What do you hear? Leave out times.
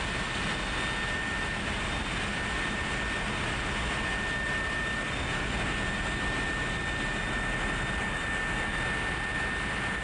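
Steady, loud drone of running machinery with a constant high-pitched whine over it: the background noise of a ship's engine room with engines running.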